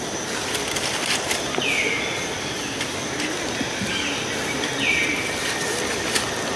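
Forest ambience: a steady high insect drone with a few short, falling animal calls. It cuts off suddenly near the end, leaving much quieter background.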